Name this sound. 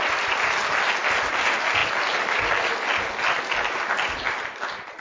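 applause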